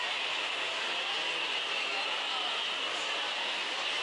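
Steady shopping-mall din: a constant hiss-like wash of background noise with faint voices of people nearby mixed in.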